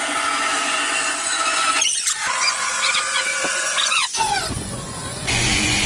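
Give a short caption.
Handheld angle grinder cutting into the edge of a sheet-metal door, a loud continuous screech with the pitch gliding as the disc bites and eases. The sound changes abruptly several times.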